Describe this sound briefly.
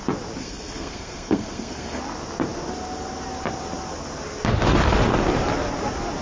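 Aerial firework shells bursting.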